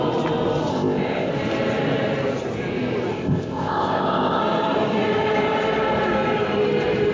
voices in front of the church, singing inside